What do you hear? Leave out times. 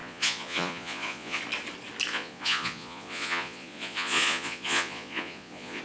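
Close-miked biting and chewing of a fried-oyster po' boy sandwich: irregular crisp crunches of toasted bread and fried oysters with wet mouth sounds, a few louder crunches standing out.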